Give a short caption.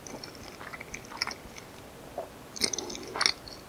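Close-miked mouth sounds of a person chewing soft, naturally fermented Korean rice cake (jangijitteok), a steady run of short, irregular smacks and clicks.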